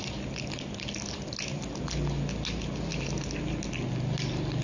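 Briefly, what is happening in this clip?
Cat licking and chewing at raw chicken.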